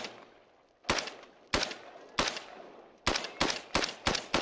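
AR-15-style 5.56 rifle fired semi-automatically, about nine shots: four spaced roughly two-thirds of a second to a second apart, then a quicker string of five at about three a second, each shot trailing off briefly.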